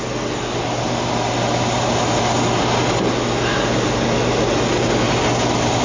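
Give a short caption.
Steady fan-like rushing with a constant low hum.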